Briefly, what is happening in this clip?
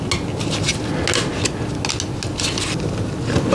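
Scattered clicks, taps and rustles of gloved hands working loose the ribbed rubber air intake hose on a Porsche 924 engine, with a few sharper clicks from parts and fittings being handled.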